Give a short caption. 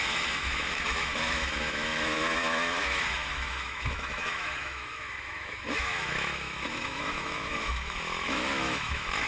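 Off-road race engine under hard throttle, its pitch repeatedly climbing and dropping as it revs up through the gears, with a rush of wind over the microphone.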